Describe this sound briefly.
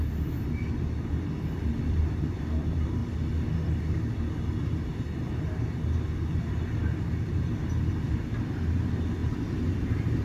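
Container freight train's wagons rolling past: a steady rumble of wheels on rail.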